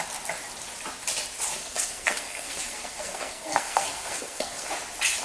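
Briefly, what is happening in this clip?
Nursing puppies suckling: faint, irregular wet clicks and smacks.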